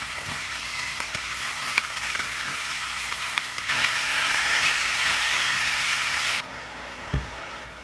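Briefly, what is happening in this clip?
Sliced ham, onion and mushrooms sizzling in a frying pan as they are stir-fried with a spatula.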